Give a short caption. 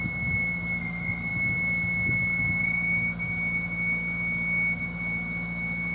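Electric hoist motor of a truck-mounted telescopic tower mast running steadily to raise the mast. It gives a constant high whine over a low hum.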